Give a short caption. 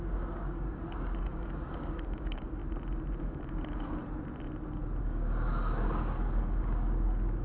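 Car cabin noise while driving slowly in city traffic: low engine and tyre rumble that swells and eases a few times as the car moves along.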